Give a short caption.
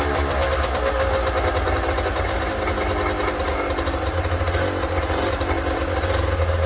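Honda NS250F two-stroke V-twin running on its stand.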